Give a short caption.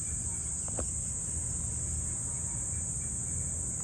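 Dusk insect chorus, a steady high-pitched shrill of crickets, with birds calling and chirping on and off over a low, steady background rumble.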